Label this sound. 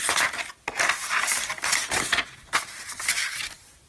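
paper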